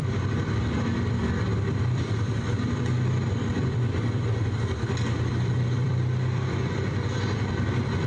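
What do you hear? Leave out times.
Nova Bus LFS city bus heard from inside the cabin as it drives, its engine and drivetrain making a steady low drone with road noise.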